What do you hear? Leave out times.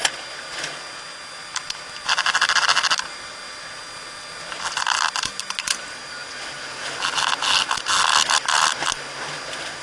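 Steel wool scrubbing the small brass parts of a Stanley Bailey #4 hand plane, its depth-adjuster nut and screws, in three spells of fast scratchy rubbing, the last the longest, with a few light clicks before them.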